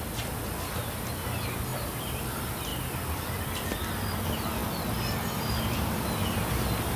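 Outdoor ambience: a steady low rumble with faint, scattered bird chirps, and one short click right at the start.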